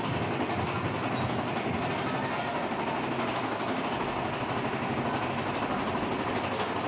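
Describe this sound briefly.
Big Thunder Mountain Railroad's mine-train roller coaster running along its track, heard from on board.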